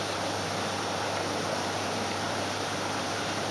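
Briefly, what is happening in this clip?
Steady rushing noise with a constant low hum from aquarium pumps and filtration, unchanging throughout.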